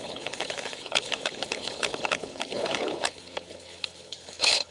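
Footsteps of a person moving quickly over dry leaf litter, a rapid irregular crunching that stops about three seconds in. Near the end come three short, loud bursts of noise.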